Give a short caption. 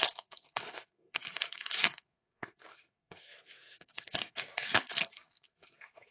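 Wrapping and card packs being torn open and handled, crinkling and tearing in irregular bursts of rustling with short pauses between them.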